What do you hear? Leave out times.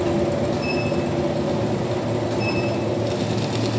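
Treadmill running steadily, its motor humming and the belt rumbling under a toy RC tractor driving against it. Brief high beeps sound now and then.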